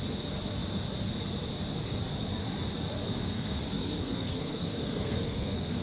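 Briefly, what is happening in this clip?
Steady chorus of insects, a continuous high-pitched shrill with no breaks.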